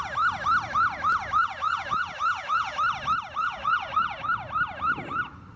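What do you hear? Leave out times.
Police escort siren.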